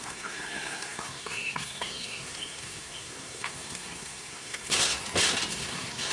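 Food sizzling after being tipped into a hot cast-iron skillet over a campfire, a steady hiss, with two louder scraping noises near the end.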